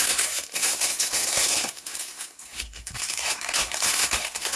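Crinkly packaging being handled and crumpled in the hands as a Lego Ninjago surprise bag is unpacked: an irregular rustling and crackling, with a brief lull about halfway through.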